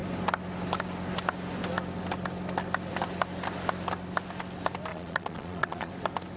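A boat engine running with a steady low hum, with sharp, irregular clicks or knocks, several a second, over it.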